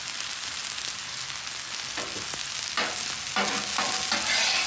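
Food sizzling steadily on a hot flat-top griddle. In the second half a metal spatula clicks sharply against the steel surface four times, then scrapes across it.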